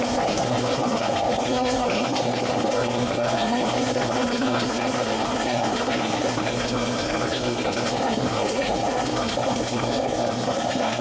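Aquarium equipment running steadily: the hum of an air pump with water bubbling and trickling in the tank, dotted with faint ticks.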